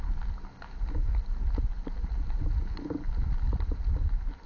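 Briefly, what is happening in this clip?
Underwater sound from a submerged camera: a muffled low rumble of moving water with many irregular small clicks and knocks.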